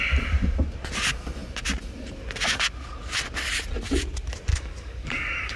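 Installation cord being pulled out through a new rubber windshield seal in short pulls, a dry rubbing sound as the cord draws the seal's lip over the pinch weld, with a few light scrapes.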